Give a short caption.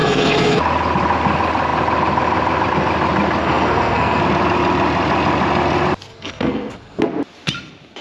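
Air impact wrench working a tractor's front wheel nuts.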